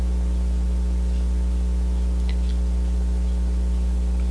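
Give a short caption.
Steady electrical mains hum: a low buzz with a row of higher overtones, unchanging throughout.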